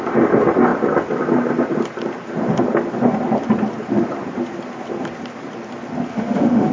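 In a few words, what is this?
thunder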